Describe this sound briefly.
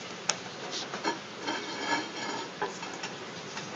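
Wheeled kettle grill clicking and rattling irregularly as a tortoise walks beneath it, carrying it on its shell and rolling it across concrete.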